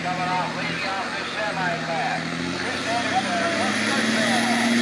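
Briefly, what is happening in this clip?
Diesel engine of a 1988 Kenworth W900 pulling a sled under full load.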